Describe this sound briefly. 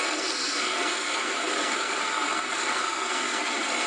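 4x4 mud truck's engine running hard, loud and steady, heard from inside the cab while driving through mud.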